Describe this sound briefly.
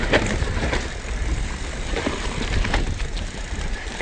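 Orange P7 steel hardtail mountain bike ridden down a rough dirt forest singletrack, heard through a camera mounted on the rider: a continuous rumble of tyres over roots and ruts, with the bike knocking and rattling at each bump.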